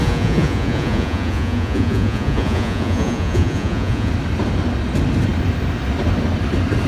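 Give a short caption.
Freight train of intermodal container cars rolling past, a steady rumble of wheels on the rails.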